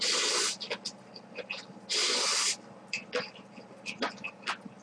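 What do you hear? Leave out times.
Buckwheat somen noodles being slurped in noisy pulls: three longer slurps.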